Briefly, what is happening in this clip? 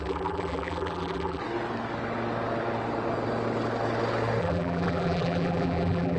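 Sikorsky S-76B twin-turbine helicopter running on the ground after landing: a steady high turbine whine over a low rotor hum.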